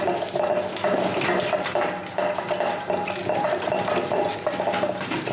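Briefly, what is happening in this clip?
A table-top wet grinder grinding soaked dried red chillies: its stone roller turns and grinds in the drum with a motor hum. A few faint clicks come first.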